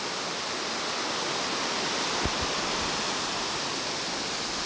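Rocky creek rushing steadily as it spills over a rock ledge in a small waterfall.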